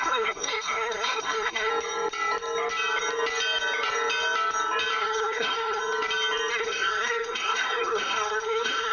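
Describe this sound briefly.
Temple bells rung rapidly and without pause during an aarti, a steady clangour of overlapping ringing tones.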